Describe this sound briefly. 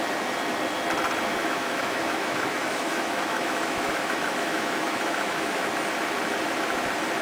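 Low, steady hiss with a few faint thin whining tones in it, as a blank stretch of videotape plays back.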